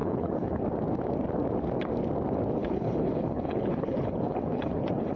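Wind rushing over the microphone of a camera on a moving bicycle, a steady low rush, with scattered light clicks and rattles from the ride.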